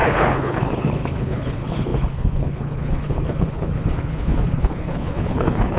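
Wind buffeting the microphone over a steady low engine hum from a moving vehicle, with gusts of hiss near the start and near the end.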